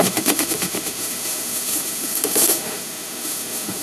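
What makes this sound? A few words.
lathe swarf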